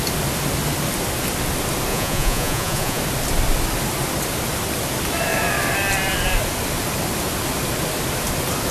Soundscapes > Nature
Countryside atmos sheep bleating in the distance, birds
Countryside atmosphere, distant sheep bleating, and some birds as well. An occasional raindrop can be heard falling. Recorder used: ZOOM H2essential.
day, calm, birds, atmos, countryside, bleating, ambience, sheep